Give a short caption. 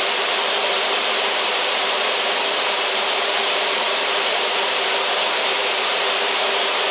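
Benchtop table saw's motor running steadily with a high whine.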